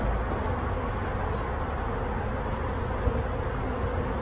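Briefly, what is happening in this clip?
Carniolan honeybees buzzing steadily around an opened hive, over a low rumble.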